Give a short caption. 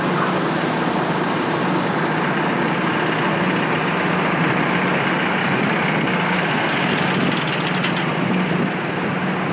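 Heavy machinery running steadily: a loud, constant drone with a low hum beneath it.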